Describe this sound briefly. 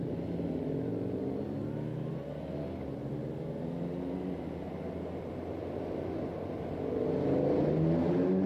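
Motorcycle engines running at low speed in a group, the engine note rising and falling as the bikes pull away, with a few short knocks.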